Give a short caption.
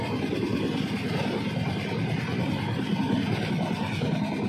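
Moving train heard from an open carriage door: a steady noise of the wheels running on the rails.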